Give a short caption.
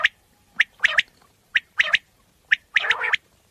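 Common quail calling over and over: short, sharp high notes, often in quick pairs, mixed with lower, rougher calls.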